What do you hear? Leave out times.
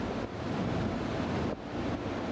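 Wind buffeting the microphone over a steady rush of water and a low engine hum, heard from aboard a moving harbour tour boat.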